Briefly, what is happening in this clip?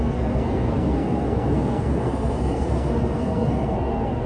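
Kyushu Shinkansen 800 series train pulling out along the platform.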